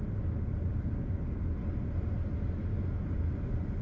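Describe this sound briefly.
Diesel regional train running steadily at about 80 km/h, heard from inside the driver's cab: a constant low rumble of engine and wheels on the rails.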